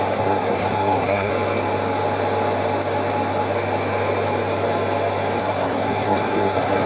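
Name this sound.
drill press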